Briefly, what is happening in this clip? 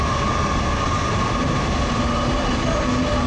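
AirTrain JFK car (Bombardier ART 200) running at speed along its elevated guideway, heard from inside the car. A steady rumble of the running gear on the track carries a steady whine in several tones.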